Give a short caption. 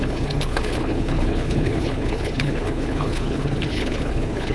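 A motor engine running steadily with a low, even rumble.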